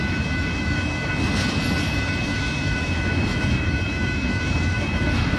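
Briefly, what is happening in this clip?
Double-stack intermodal freight cars rolling past on steel wheels, a loud low rumble, with the grade crossing's warning bell ringing steadily throughout.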